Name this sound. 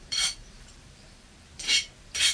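metal file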